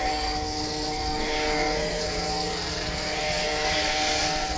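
Distant steady drone of a powered hang glider's engine, an even hum, with insects chirping.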